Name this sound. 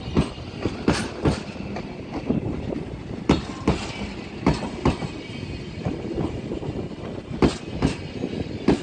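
train horn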